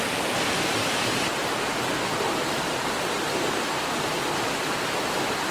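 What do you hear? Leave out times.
Steady rush of a mountain stream flowing over rocks.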